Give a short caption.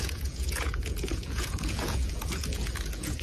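Bactrian camel chewing dry thorny branches close up: irregular crunching and crackling of snapping twigs in its mouth, with a steady low rumble underneath.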